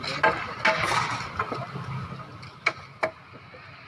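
Sharp 'dak-dok' knocks from workers building a concrete-block safety wall: four strikes in two quick pairs, the first pair early and the second near the end, over a low steady background rumble.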